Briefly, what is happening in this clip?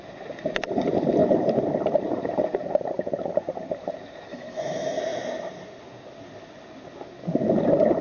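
Scuba diver breathing through a regulator underwater.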